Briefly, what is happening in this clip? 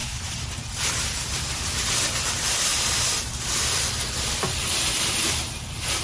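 Rustling and shuffling of a quilted fabric cargo liner and its plastic packaging being handled and unfolded.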